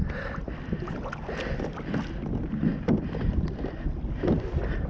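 Wind buffeting the microphone and water moving around a kayak hull on open sea, with two sharp knocks about three and four and a half seconds in.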